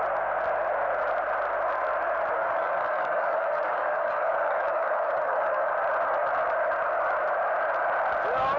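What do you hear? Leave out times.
A huge crowd cheering and shouting in one steady, unbroken roar, sounding thin as on an old archival recording.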